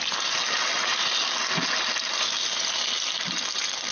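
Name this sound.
frying food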